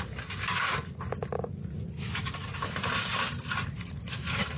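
Scattered rustles and light taps as lemongrass stalks are wrapped and tied around skewered armored catfish on a stainless-steel tray, over a steady low rumble.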